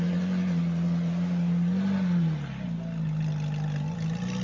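Supercar engine running at a held rev, its pitch dropping a little just after two seconds in and climbing back about four seconds in.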